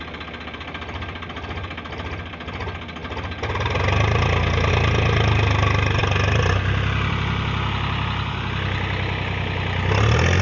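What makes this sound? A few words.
tractor engine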